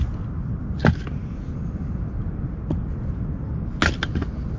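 Hatchet splitting firewood on a wooden chopping block: two sharp chops about a second apart near the start, a lighter knock about three seconds in, and another chop about four seconds in.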